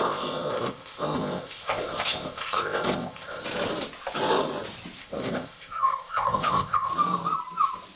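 A litter of Vizsla puppies whimpering and yipping over one another, with scuffling in between. About five and a half seconds in, one puppy gives a quick run of short, high squeals.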